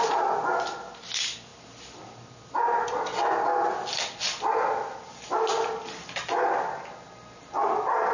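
A dog barking over and over, about once a second.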